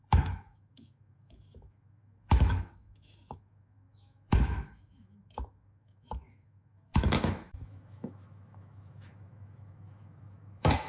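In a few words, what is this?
metal knocking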